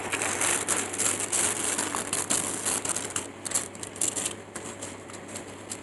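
Two-ply paper napkin being peeled apart into its layers, the thin tissue rustling and crinkling in a run of small crackles that thin out toward the end.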